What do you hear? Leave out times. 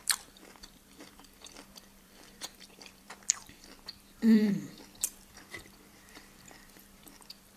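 Close-up chewing of steak, with scattered light clicks of a steel knife and fork against a wooden board.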